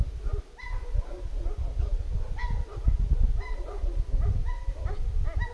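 Dogs barking repeatedly at night, about a dozen short, sharp barks at irregular intervals, over a heavy low rumble.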